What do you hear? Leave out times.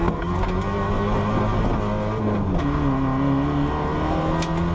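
Fiat Palio rally car's engine, heard from inside the cabin, pulling hard under acceleration.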